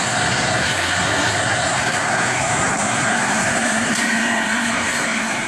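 Lifted 4x4 off-roader's engine pulling at low revs as it crawls away over grass. The revs dip and rise briefly about half a second in, then hold steady. There is one sharp click near the middle.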